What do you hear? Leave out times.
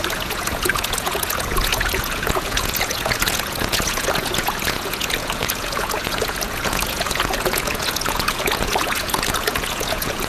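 A steady rush of running water, like a stream, with fine crackling specks through it and no change in level.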